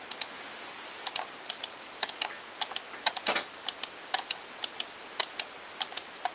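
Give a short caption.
Logitech MX mouse buttons clicking on freshly replaced Omron micro switches: faint, sharp clicks scattered irregularly, some in quick pairs. The mouse is being test-clicked after its double-click fault was repaired.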